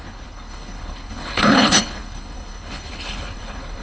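A brief metallic clatter, under half a second long, about one and a half seconds in: an aluminium crochet hook being set down on the table. The rest is quiet room tone.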